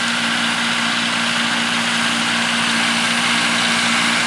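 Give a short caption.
John Deere 6130R tractor's diesel engine running steadily under load while pulling a four-furrow plough, gradually getting louder.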